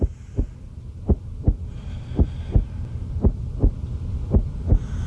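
A slow heartbeat: five double thumps about a second apart, over a low hum that slowly grows louder.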